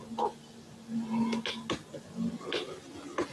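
Computer mouse clicking: about half a dozen short, sharp clicks, scattered through a near-silent pause.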